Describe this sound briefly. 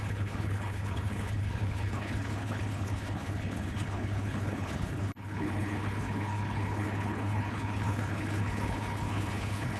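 Tractor engines and PTO-driven machinery running steadily.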